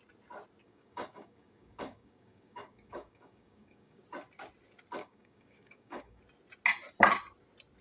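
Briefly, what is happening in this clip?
Small clicks and taps of a metal screwdriver and fingers on the plastic chassis of a Plarail toy locomotive as it is unscrewed and taken apart, with a few louder knocks among them.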